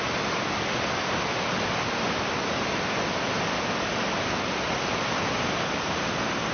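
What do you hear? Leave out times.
A waterfall rushing in a steady, unbroken wash of white water.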